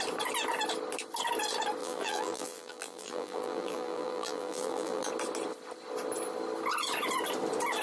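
A spoon scooping sticky muffin batter from a small bowl and dropping it into muffin cases, with a few light clicks of the spoon. A faint steady hum runs underneath, and short voice-like sounds come in near the start and again near the end.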